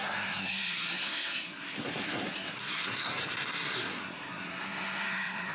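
Snowmobile engines running at a steady pitch, broken for about two seconds in the middle by a loud rushing, crackling noise as a sled passes close and throws up snow.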